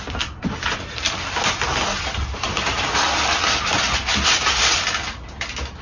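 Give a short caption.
Wide aluminium foil tape being unrolled, its paper backing peeled away, and the foil pressed and smoothed down by hand along an insulation board seam.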